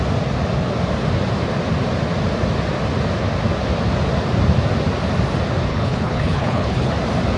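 Gullfoss waterfall rushing, a loud steady roar of falling water, with wind buffeting the microphone.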